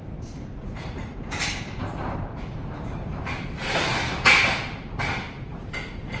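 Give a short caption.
A run of short knocks, clunks and scrapes from hands-on work under a VW Beetle's engine.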